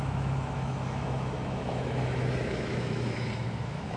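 A steady low hum over a broad rumble, its pitch dipping slightly about three seconds in.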